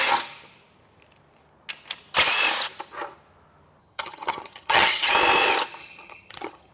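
Cordless DeWalt driver with a socket spinning out the exhaust manifold heat shield bolts, in several short bursts of motor whine with pauses between.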